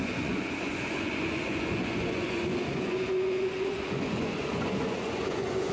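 Electric commuter train of the Tokyo Metro Tozai Line pulling away from the station: the motors' whine rises steadily in pitch as it accelerates, over the rumble of wheels on the rails.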